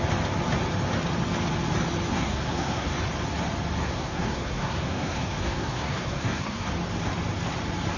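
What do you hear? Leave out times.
QFD-330 kraft paper bag machine running in production, a loud, steady mechanical running noise with a constant low hum.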